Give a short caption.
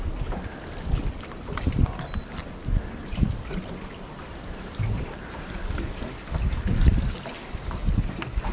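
Wind buffeting the microphone and water slapping against the hull of a small dinghy, in uneven gusts and knocks, with a few light sharp clicks here and there.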